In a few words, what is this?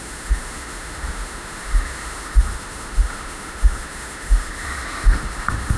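footsteps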